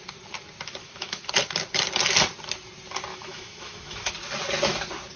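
Shrimp frying in olive oil in a pan, crackling and spitting in irregular clusters of sharp pops.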